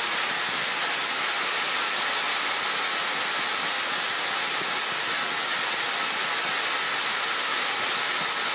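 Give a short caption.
Homemade jet engine test rig running steadily, a loud rushing of air through the compressor intake with a faint high whine.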